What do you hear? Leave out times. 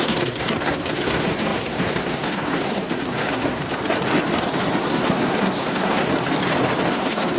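Heavy wind-driven rain from a squall line pelting a car's windows and body, heard from inside the car as a dense, steady hiss.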